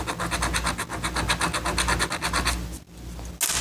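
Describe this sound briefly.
Pen scratching across paper as words are written: a quick, steady run of short strokes.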